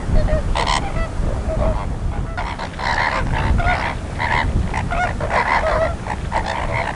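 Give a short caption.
A flock of greater flamingos honking during their group courtship display: many short calls overlapping, over a low rumble.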